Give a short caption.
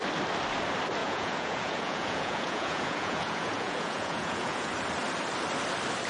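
Fast, high creek current rushing steadily: pushy water.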